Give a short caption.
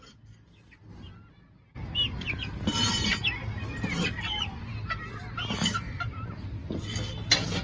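Two-month-old Aseel chicks clucking and peeping.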